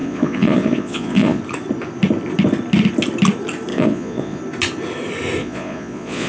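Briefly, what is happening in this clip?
Close-miked eating by hand.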